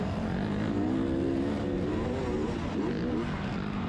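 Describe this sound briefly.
Off-road motorcycle engine running hard, heard close from a camera mounted on the bike. Its pitch rises and falls over and over with the throttle along a rough dirt trail.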